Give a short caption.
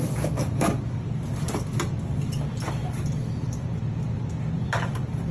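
Cardboard shipping box being opened by hand: scraping and rustling of cardboard and packing tape.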